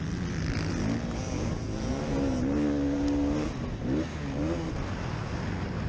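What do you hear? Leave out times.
Motocross bike engine revving hard and easing off again and again, its pitch rising and falling with each throttle change as the bike races the track. Heard from a helmet-mounted camera on the rider's own bike.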